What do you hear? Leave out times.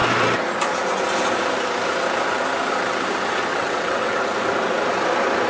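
City street traffic: a steady wash of car and engine noise.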